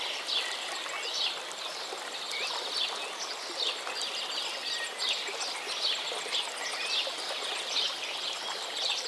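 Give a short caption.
Stream water rushing and gurgling steadily over rocks, with birds chirping faintly now and then.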